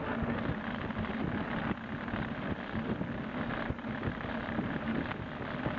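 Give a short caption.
Burley bicycle trailer rolling along the road behind a bike, with rattles and knocks from the trailer and a rushing road-and-wind noise.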